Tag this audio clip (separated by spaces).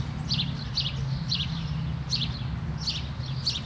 bird birds birdsong tweet twitter